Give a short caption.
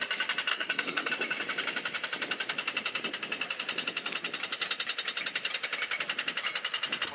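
Diesel engine of a truck-mounted grapple crane running with a rapid, even knock, mixed with indistinct voices.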